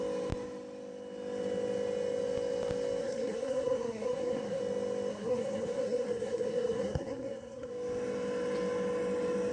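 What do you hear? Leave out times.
Small electric fan of a PID-controlled ping pong ball levitation rig running steadily under PWM drive: a hum with a strong steady tone.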